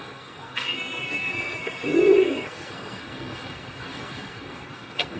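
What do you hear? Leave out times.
Pigeons cooing.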